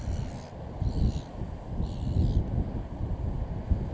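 Strong wind buffeting the microphone, a dense low rumble that rises and falls in gusts. Three brief high-pitched sounds sit over it in the first half.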